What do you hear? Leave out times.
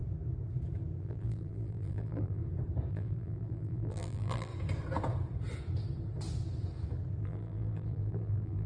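Steady low kitchen hum.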